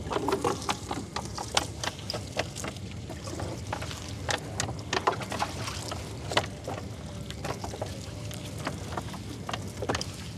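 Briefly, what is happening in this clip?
Water splashing and dripping as a fishing net is hauled by hand into a small boat, over the steady low hum of the boat's engine.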